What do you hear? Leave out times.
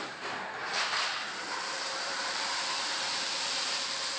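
Chain-link fence weaving machinery running.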